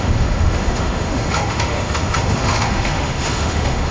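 Steady low rumble of outdoor street background noise, with a few faint clicks.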